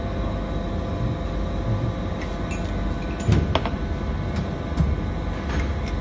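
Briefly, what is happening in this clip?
Steady hum of a vertical injection moulding machine's electric pump motor, with several sharp metallic clicks as cable ends are set into the steel mould insert.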